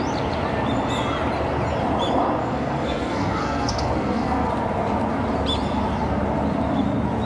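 Short, high, sharp bird chirps, heard a dozen or so times at irregular moments, over a loud, steady rushing noise.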